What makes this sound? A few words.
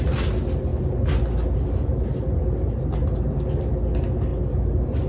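packaging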